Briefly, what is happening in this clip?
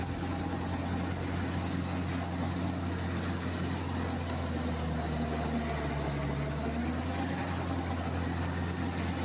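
Small rice combine harvester's engine and threshing machinery running steadily while cutting standing rice.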